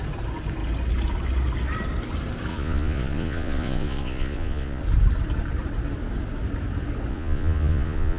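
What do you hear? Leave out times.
City street ambience: a steady low rumble of distant traffic, with wind buffeting the microphone.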